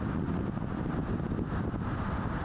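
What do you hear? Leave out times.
Steady road and wind noise of a car travelling at expressway speed, an even rushing sound with no engine note standing out and no change in level.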